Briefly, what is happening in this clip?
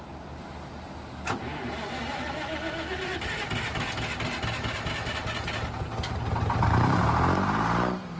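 Three-cylinder Detroit Diesel two-stroke engine powering a circular sawmill.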